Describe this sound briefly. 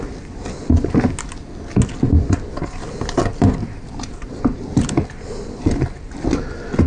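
Thick grain mash being stirred by hand in a plastic cooler mash tun, the paddle knocking and squelching irregularly.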